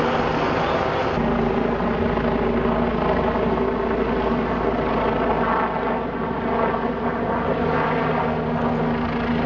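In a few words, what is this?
engine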